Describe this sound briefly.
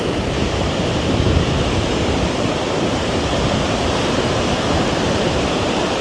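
Ocean surf washing steadily onto the beach, swelling and easing, with wind buffeting the microphone.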